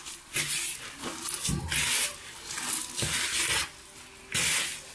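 Hands kneading a wet mixture of grated zucchini, carrot, egg and flour in a plastic bowl, making a string of irregular squishing strokes.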